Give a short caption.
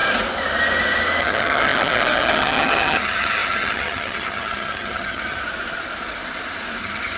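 Yamaha FZS600 Fazer's inline-four engine accelerating, its note rising.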